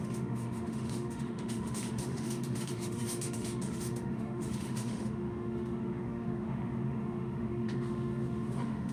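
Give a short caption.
A steady low mechanical hum.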